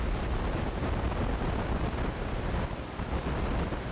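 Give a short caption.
Loud, steady static hiss from the analog FPV video receiver's audio channel, recorded by the headset, dipping briefly a few times. No motor or propeller tone comes through it.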